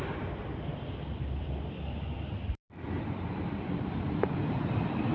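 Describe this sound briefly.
Road traffic: heavy trucks passing among motorbikes, a steady rumble of diesel engines and tyres.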